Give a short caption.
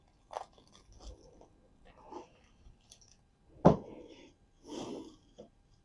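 Bonsai branch side cutters snipping through privet suckers: several sharp crunching snips.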